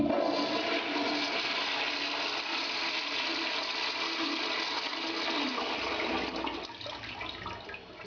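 Old Mueller toilet on a flushometer valve flushing: the rush of water starts suddenly and stays strong for about six seconds, then tapers off near the end. A strong flush.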